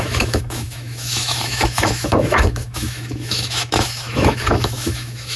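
Paper pages of a thick book being turned by hand: a run of rustles and soft flaps.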